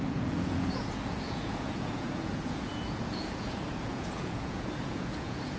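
Steady outdoor background noise with a low hum that drops away about half a second in, and a few faint, short high chirps.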